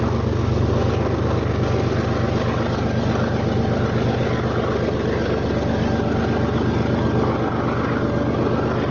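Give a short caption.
Rear-end distributed-power locomotive of a grain train, a CN GE ES44AC diesel, working under power as it passes.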